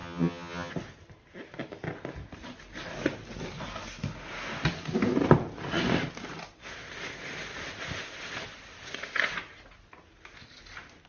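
Cardboard box flaps being pulled open and clear plastic wrapping crinkling as packed parts are handled, in irregular rustles, scrapes and light knocks that die down near the end.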